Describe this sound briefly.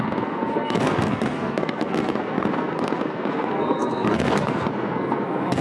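Aerial fireworks shells bursting in a continuous barrage: dense crackling and many sharp bangs, one on top of the next.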